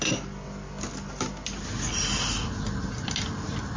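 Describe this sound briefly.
Kitchen handling sounds.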